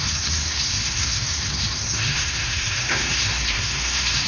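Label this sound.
frying fish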